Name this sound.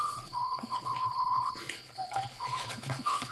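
whistling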